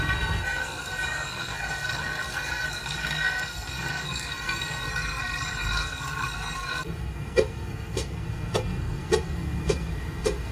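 Angle grinder with a grinding disc running against the metal end of a tractor rear axle housing, a steady high whine over a low rumble that cuts off about six and a half seconds in. Then a run of about six sharp knocks, less than a second apart.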